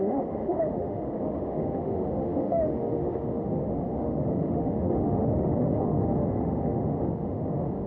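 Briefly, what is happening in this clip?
Steady rushing of ocean surf breaking on the shore, mixed with wind buffeting the camera microphone, with a few brief faint pitched sounds on top.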